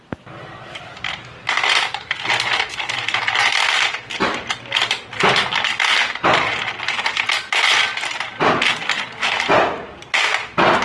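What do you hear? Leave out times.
Slate pencils clattering and clinking against a stainless steel plate and against each other as they are swept around and scooped up by hand.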